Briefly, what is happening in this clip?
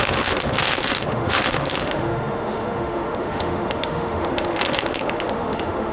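Plastic frozen-meal packaging crinkling and crackling in three bursts as the bag is handled and turned over, and the plastic tray is slid out of the bag.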